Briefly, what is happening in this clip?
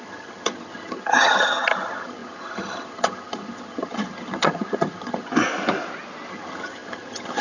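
Handling noise from fitting a plastic inside door handle into a Ford F-250 truck door.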